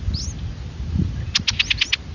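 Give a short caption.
Streak-eared bulbul nestlings begging: five bursts of rapid, high-pitched chirping.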